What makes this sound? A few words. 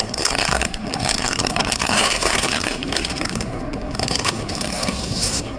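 plastic wrapping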